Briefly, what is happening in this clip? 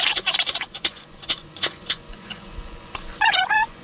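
Knife chopping on a wooden cutting board, with scattered clicks and knocks of utensils and glass jars.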